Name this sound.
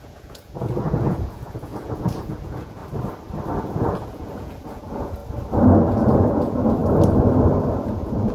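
thunder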